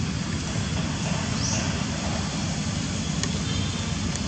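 Steady outdoor background noise with a low rumble. A short rising chirp comes about one and a half seconds in, and a few faint clicks come near the end.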